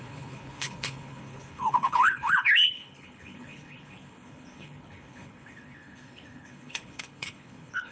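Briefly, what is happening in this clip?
White-rumped shama (murai batu) singing about eight short phrases of quick rising and falling notes, with pauses between them.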